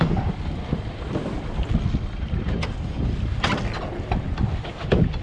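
Wind buffeting the microphone on a boat at sea, a continuous low rumble, with several sudden slaps or knocks, the strongest about three and a half seconds in.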